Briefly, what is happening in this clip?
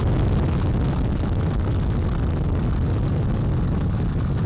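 Space Launch System rocket climbing off the pad just after liftoff, its four RS-25 core-stage engines and two solid rocket boosters at full thrust: a loud, steady, deep rumble with a fine crackle on top.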